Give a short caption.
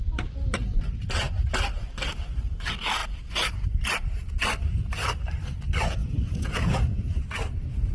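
A few sharp clicks.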